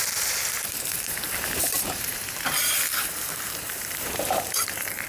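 Chopped vegetables (carrots, leeks and onions) sizzling on a very hot steel Feuerplatte fire plate: a steady sizzle with occasional sharp pops and crackles.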